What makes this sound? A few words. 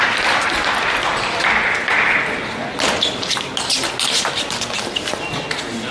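table-tennis ball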